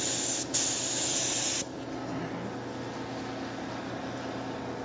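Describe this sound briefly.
Gravity-feed spray gun hissing as its trigger is pulled to spray a coat of paint.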